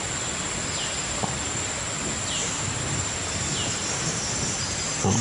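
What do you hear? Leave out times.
Outdoor tree-canopy ambience.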